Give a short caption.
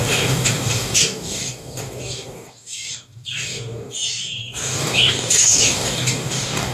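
A flock of budgerigars chirping and chattering.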